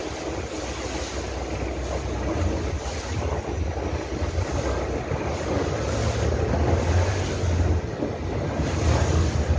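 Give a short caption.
Longtail boat under way: its engine runs steadily under the wash of water along the hull, with wind buffeting the microphone.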